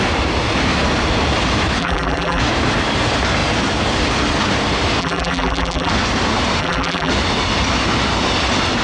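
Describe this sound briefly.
A container freight train hauled by a JNR Class EF65 electric locomotive passes through a station without stopping.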